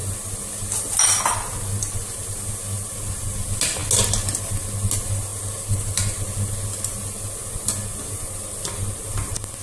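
Metal ladle clinking and scraping against a stainless steel pot while dough buns are bathed in simmering baking-soda water, the lye-bath step for pretzel buns: a dozen or so scattered light clinks over a steady low hum.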